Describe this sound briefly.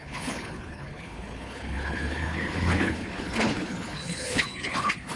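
Natural-gas automated side-loader garbage truck working its lifting arm through several cart dumps: the engine revs up in rising sweeps to drive the hydraulics, with repeated sharp bangs and clanks as carts are gripped, tipped into the hopper and set back down, and air hisses.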